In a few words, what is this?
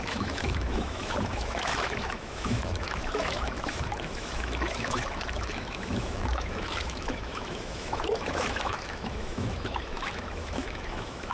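kayak paddle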